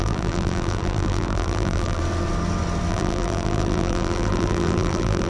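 Ford Escort Mexico rally car heard from inside the cabin, its engine running hard at fairly steady revs. Steady road noise from the gravel track runs underneath.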